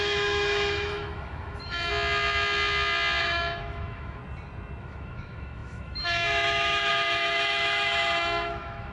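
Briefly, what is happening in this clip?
Commuter train locomotive sounding its multi-note air horn in four blasts, long, long, very short, long, the standard warning pattern for a grade crossing, as it approaches the station.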